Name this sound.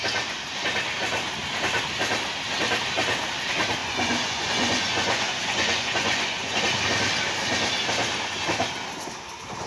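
passenger train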